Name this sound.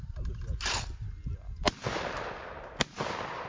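shotgun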